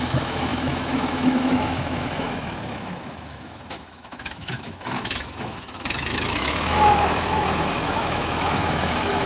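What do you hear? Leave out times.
Tractor diesel engine running as a tractor-mounted front loader works, loading earth into a trolley.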